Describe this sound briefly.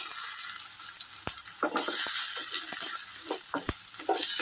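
Chopped onions sizzling in hot oil in a kadai while being stirred with a wooden spatula.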